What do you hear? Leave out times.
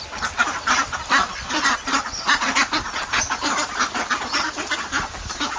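A large flock of domestic ducks quacking continuously, many calls overlapping.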